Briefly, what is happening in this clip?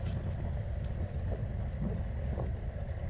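Wind buffeting the microphone of a camera on a moving bicycle: a steady low rumble, with a few sharp clicks and knocks.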